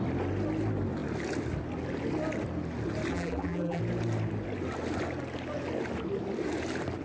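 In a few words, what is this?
floodwater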